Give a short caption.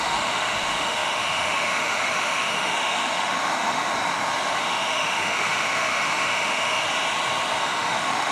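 Handheld heat gun blowing a steady hiss of hot air onto a RAM stick's metal heat spreader, warming the double-sided thermal tape underneath until it lets go.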